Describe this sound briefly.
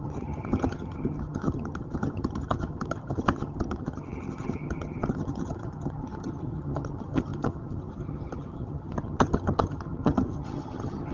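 Light scratching and rubbing with many small scattered clicks: a handbag's brass zipper hardware being handled and scrubbed with a cotton swab to clean off dirt and tarnish.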